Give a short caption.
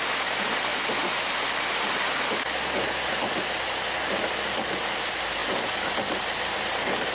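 Heavy tropical rain pouring down: a dense, steady hiss with many small spatters.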